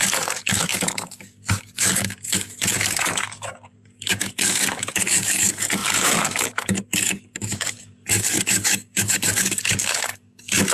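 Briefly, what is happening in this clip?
Thick freezer frost being scraped off the wall with a white plastic scraper.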